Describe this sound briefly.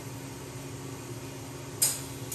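A steady low electrical hum.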